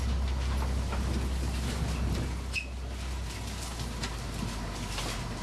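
Cabin noise inside a Van Hool AGG300 double-articulated city bus: a low drone of the engine and drivetrain, which fades away a little over halfway through, over a noisy bed with scattered knocks and rattles.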